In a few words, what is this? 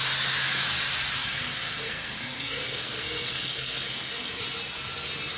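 angle grinder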